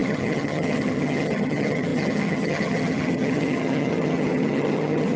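Loud intro soundtrack, a steady sustained drone that fades out quickly near the end.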